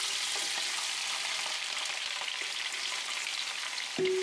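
Sliced onions frying in about a cup of hot cooking oil in a pot, a loud, steady sizzle just after they go in. About four seconds in, a single clank rings briefly.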